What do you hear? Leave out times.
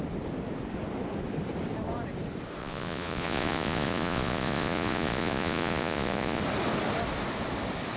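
Ocean surf breaking and washing around the legs in the shallows, with wind buffeting the microphone. The mix changes abruptly several times.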